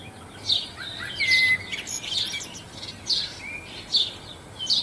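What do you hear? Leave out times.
Small garden songbirds chirping and twittering in quick, repeated short notes.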